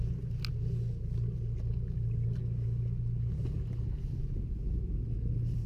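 Boat engine running with a steady low drone, with wind buffeting the microphone. A single sharp click comes just under a second in.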